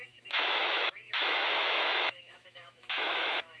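Motorola HT1250 handheld radio's speaker hissing with open-squelch static in three bursts as the squelch button is pressed and let go: about half a second, then about a second, then half a second again, each starting and stopping abruptly.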